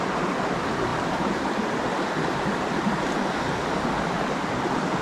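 Steady rushing of a small forest creek's running water.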